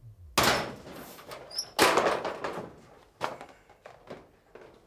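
Sheet-metal locker door being opened: a sudden clank about half a second in, a louder bang about two seconds in, then lighter knocks and rattles as things are handled inside the locker.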